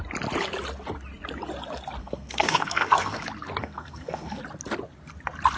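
Kayak paddle strokes: water splashing and trickling off the blades in irregular dips, with a louder splash about halfway through.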